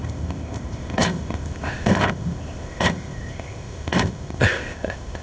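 Small metal coins clinking as they are set down and sorted one at a time: about seven sharp clicks, roughly one a second, each with a brief high ring.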